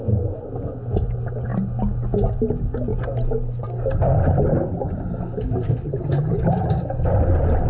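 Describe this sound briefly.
Underwater diving sounds.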